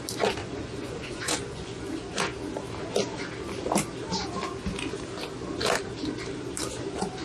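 Thick slime being kneaded and pressed by hand, trapped air popping out with sharp clicks about once a second and a short gap in the middle.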